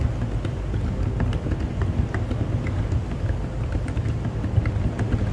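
Continuous fast typing on an NJ68 mechanical keyboard with Boba U4 silent tactile switches and DSA keycaps: a dense run of soft, muted keystrokes.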